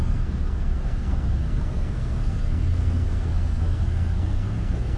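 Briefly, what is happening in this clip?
Steady low rumble of road traffic, with vehicles running close by.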